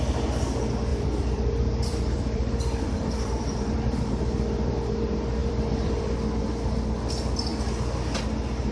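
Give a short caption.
Heavy machinery running with a steady low rumble and a steady hum.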